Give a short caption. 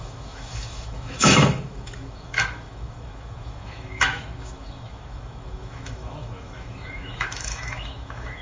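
Click-type torque wrench working the breather bolts, with sharp metallic clicks as it breaks over at its 23 ft-lb setting.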